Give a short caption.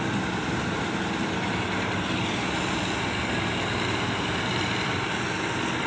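Combine harvester running steadily while cutting wheat, its engine and threshing machinery giving a continuous loud drone.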